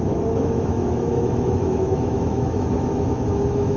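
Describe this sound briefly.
SNCF Z 20500-series (Z2N) double-deck electric multiple unit Z 20851 standing with its on-board equipment running.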